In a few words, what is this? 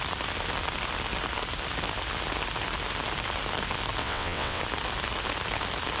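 rain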